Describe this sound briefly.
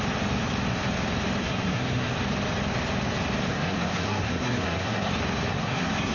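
Industrial wood chipper with a large electric motor running, a loud, steady mechanical din, with an excavator's engine running alongside.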